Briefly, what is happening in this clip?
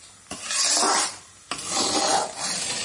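Metal spatula scraping and stirring thick, sticky jaggery syrup around a metal kadai, in a series of rasping strokes with short pauses between them.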